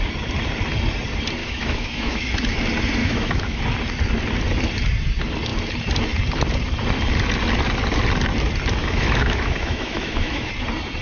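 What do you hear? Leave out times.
Mountain bike rolling down a dirt trail: steady rumble of tyres and frame over rough ground, with the ratcheting click of the rear freehub while coasting and the rattle of the chain and parts.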